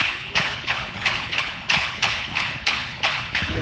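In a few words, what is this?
tinikling poles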